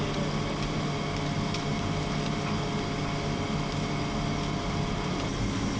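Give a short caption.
Steady mechanical hum of restaurant kitchen equipment, with a few sharp clicks and knocks.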